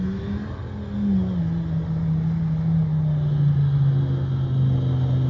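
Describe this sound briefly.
Off-road 4x4's engine revving hard as it fords deep water, with water rushing and splashing against the vehicle.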